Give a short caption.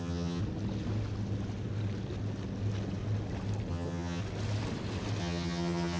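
Small waves washing against jetty rocks, with wind buffeting the microphone and a steady low hum underneath.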